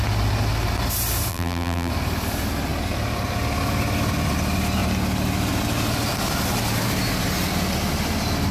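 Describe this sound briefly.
Fire trucks' diesel engines idling and running at low speed as the apparatus back into the station bays.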